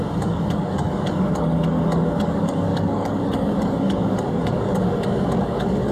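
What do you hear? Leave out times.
Vehicle engine idling steadily, a continuous low hum.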